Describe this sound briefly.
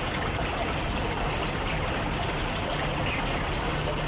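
Steady outdoor nature ambience: an even, unbroken rushing noise with a constant high-pitched hiss over it, like running water or wind in leaves, and a couple of faint ticks.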